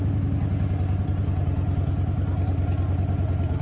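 A 2009 Harley-Davidson Road King's V-twin engine running at idle with a steady pulsing beat as the bike rolls slowly forward.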